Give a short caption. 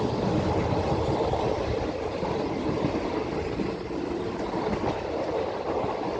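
Passenger train running along the rails, heard from beside an open carriage window: a steady, dense rumble and clatter of the wheels.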